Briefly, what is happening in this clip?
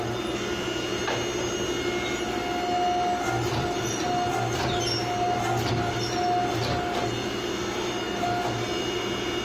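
Power hammer running with a steady mechanical hum and an on-and-off whine, striking a glowing steel axe head with separate blows at irregular intervals, about a dozen in all.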